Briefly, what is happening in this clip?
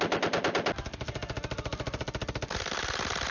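Fully automatic gunfire from one gun after another, including a roof-mounted machine gun and AK-pattern rifles: long, rapid strings of shots.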